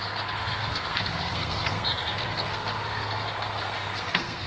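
Small birds chirping, many quick high chirps overlapping, over a steady low hum.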